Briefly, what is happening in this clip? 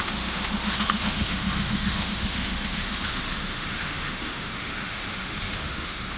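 USATC S160 steam locomotive moving slowly with steam hissing: a steady hiss over a low rumble that slowly fades.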